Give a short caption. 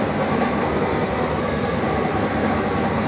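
Diesel locomotive standing with its engine running at idle, a steady drone that holds level throughout.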